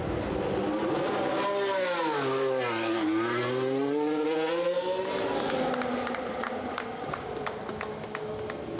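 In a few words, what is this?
race car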